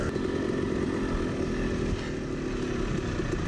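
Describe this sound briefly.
Yamaha 250 two-stroke dirt bike engine, heard from the rider's position. It rises and falls in pitch as the bike is ridden.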